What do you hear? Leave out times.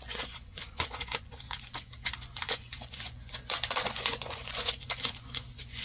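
Comic books being shuffled and flipped through by hand.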